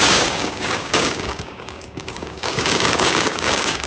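Crinkling and rustling as a bag and its contents are handled, in several bursts with short pauses in between.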